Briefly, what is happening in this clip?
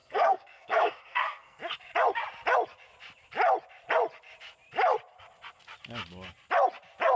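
Kemmer cur / Tennessee mountain cur cross treeing.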